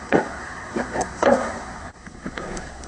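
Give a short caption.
Plastic wiring-harness connectors under a Dodge Ram's driver's seat being unlatched and pulled apart by hand: a series of sharp plastic clicks and snaps.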